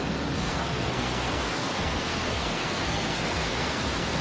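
Sea water rushing and churning white along the hull of a moving car ferry: a steady, even rush.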